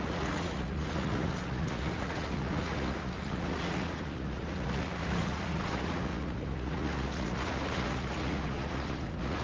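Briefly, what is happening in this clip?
Small boat's motor running steadily under way, with water rushing along the hull and wind buffeting the microphone.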